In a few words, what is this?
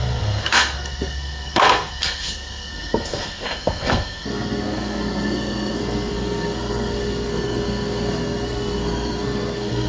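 hum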